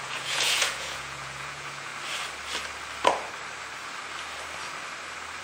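Toy blocks being handled and set down by a toddler: a soft rustle about half a second in, one sharp knock about halfway through, and two light clicks near the end.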